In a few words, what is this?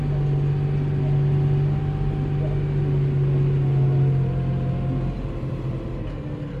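tractor engine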